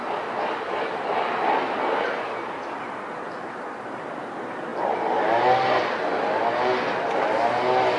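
Steady background traffic noise, with faint indistinct voices starting about four and a half seconds in.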